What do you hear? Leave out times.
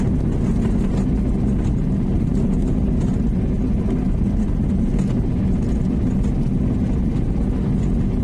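Steady low rumble of a car's engine and tyres heard from inside the cabin while driving at an even speed.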